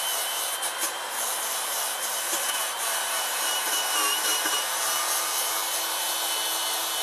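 Power tool running steadily with an abrasive grinding, rasping noise and a steady high whine.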